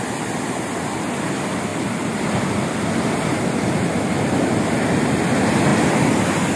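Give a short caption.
Indian Ocean surf.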